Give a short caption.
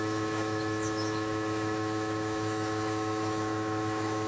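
Steady electric motor hum with several fixed tones, typical of a workshop power tool running.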